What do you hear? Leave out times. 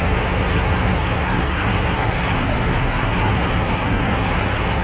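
Cessna 172B's piston engine and propeller running steadily in flight on final approach, with a low steady drone and a hiss of airflow over it.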